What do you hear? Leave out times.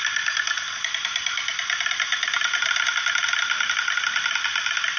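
Yellow-billed stork clattering its bill.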